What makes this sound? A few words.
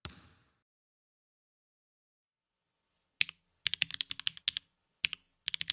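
keycaps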